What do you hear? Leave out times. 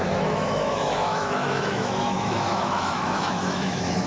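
A field of dirt-track race cars racing around the clay oval, several engines running hard at once. Their pitch rises and falls as the cars come past and go down the straights.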